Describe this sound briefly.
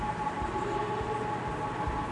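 Steady background hiss with a constant high-pitched whine running under it.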